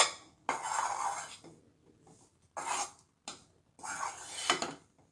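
A utensil scraping and pressing the crumbly fried-gram palkova against a stainless steel tray, in several short scrapes with pauses between.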